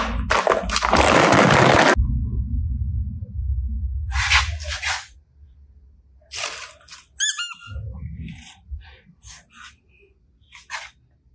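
Plastic toys being handled close to the microphone: a loud rustling, knocking stretch at the start, then scattered clicks and knocks, with a brief high squeak just after seven and a half seconds in.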